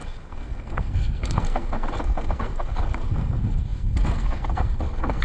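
Mountain bike running fast down a rough dirt trail: wind buffets the GoPro Hero 5 Session's microphone in a steady low rumble, over constant rattles, clicks and knocks from the bike and its tyres on the ground.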